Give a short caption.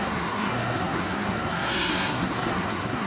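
A MARC commuter train moving slowly through the station, giving a steady rolling and running noise with a constant low hum.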